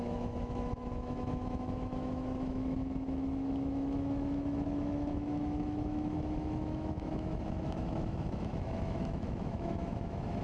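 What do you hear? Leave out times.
Kawasaki ZZR600's inline-four engine pulling hard at high revs at full throttle, under heavy wind rush. Its pitch holds steady.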